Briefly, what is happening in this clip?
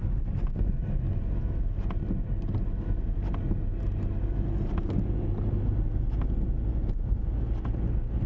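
Steady low rumble of a car's engine and tyres on a slushy, snow-covered road, heard from inside the cabin.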